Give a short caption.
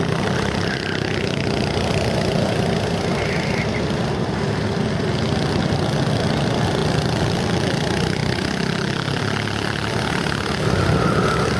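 Go-kart engines running continuously as karts lap the track, with a few short higher-pitched tones over the engine noise.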